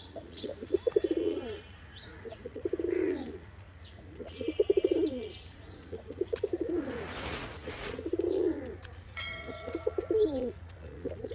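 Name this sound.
pigeon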